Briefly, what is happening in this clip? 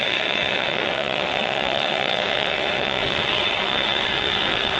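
Airbus A380's four jet engines running at taxi power.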